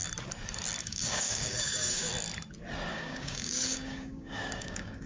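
Fishing reel clicking in several short spells of rapid ratcheting, with pauses between.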